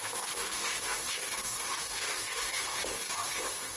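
Wooden spatula stirring and scraping a thick tomato and onion curry base around a stone-coated wok, a quick run of short scrapes over the low sizzle of the sauce cooking.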